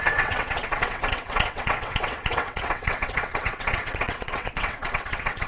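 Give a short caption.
Audience applauding.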